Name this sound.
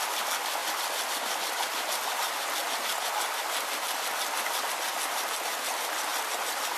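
stream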